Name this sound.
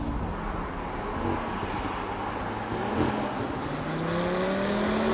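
car engine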